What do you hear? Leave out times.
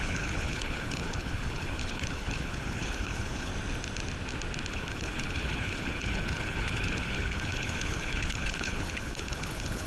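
Bicycle rolling along a paved road: tyre noise and wind rushing over the camera microphone, with light, irregular clicking throughout.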